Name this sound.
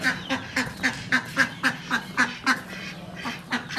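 duck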